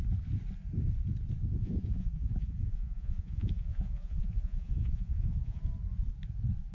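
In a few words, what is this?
sheep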